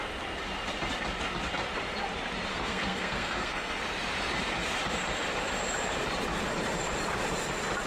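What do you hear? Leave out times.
A diesel locomotive hauling carriages passing along a heritage railway line: engine running and wheels rolling on the rails, with clickety-clack.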